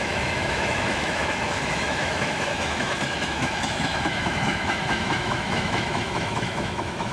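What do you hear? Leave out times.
Freight train of open wagons and tank cars rolling past close by.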